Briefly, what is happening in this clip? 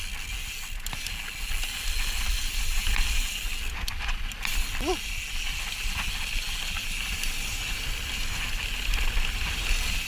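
Ibis Ripley mountain bike riding fast down a dirt trail: wind buffeting the microphone as a steady low rumble, over the hiss of tyres rolling on packed dirt, with a few sharp clicks and rattles from the bike.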